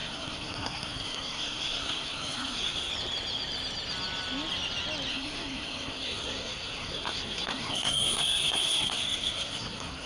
United States Minor Outlying Islands - Laysan albatross soundscape ...
Sand Island ... Midway Atoll ... open lavalier mics ... sometimes everything just kicked off ... this is one of those moments ... some birds may have been returning with food or an influx of youngsters ..? bird calls ... laysan albatross ... white tern ... bonin petrel ... black noddy ... canaries ... background noise ... traffic ... voices ...
16 March 2012, 18:35